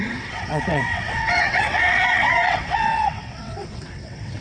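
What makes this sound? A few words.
rooster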